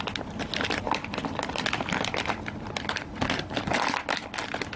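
Plastic packaging bags crinkling and rustling with many small irregular crackles, as hands dig through a box of bagged cables.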